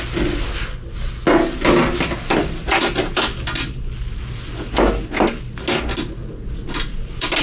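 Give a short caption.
Hands handling metal parts, tubing and wiring inside an espresso machine's stainless frame: irregular clicks, taps and light metallic clatter, over a faint steady low hum.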